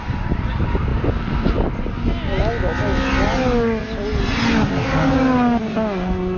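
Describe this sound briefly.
A string of racing cars passing at speed, engine notes swelling in several waves and dropping in pitch as each car goes by.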